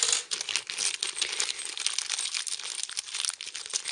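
Small clear plastic zip-lock bag crinkling continuously as hands turn and squeeze it, with its bagged metal mounting standoffs and small parts shifting inside.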